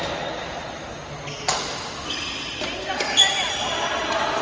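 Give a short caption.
Badminton rackets striking a shuttlecock in a doubles rally.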